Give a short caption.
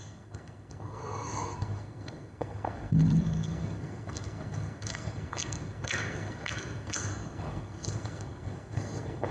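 Close-miked eating: a sip from a glass.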